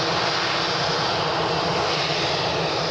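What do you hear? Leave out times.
Boeing 787's Rolls-Royce Trent 1000 turbofans running at low power as the airliner taxis past.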